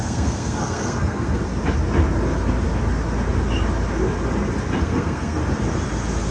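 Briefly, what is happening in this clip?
Hankyu Kobe Line electric train running, heard from inside the carriage.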